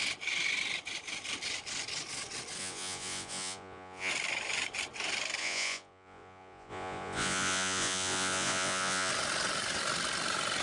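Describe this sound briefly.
Gouge cutting into a spinning wooden vase blank on a wood lathe: a steady scraping hiss of shavings coming off, broken by a few short pauses.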